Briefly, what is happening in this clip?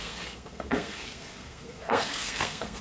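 Plastic squeegee swept again and again over a printed vinyl decal sheet to smooth it down.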